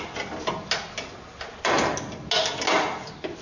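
Sharp metallic clicks and light knocks of a sheet-metal control board bracket being handled and fitted into place in a furnace cabinet. There are about eight irregular taps, the loudest about one and a half seconds in.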